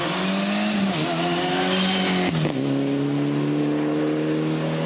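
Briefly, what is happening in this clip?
Mitsubishi Lancer Evolution's turbocharged four-cylinder engine at full throttle, driven hard through the gears. The pitch repeatedly climbs and drops at each gear change as the car passes.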